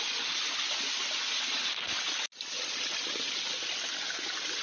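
Water of a small stream trickling and splashing over rocks in a steady rush. The sound cuts out for an instant about halfway through.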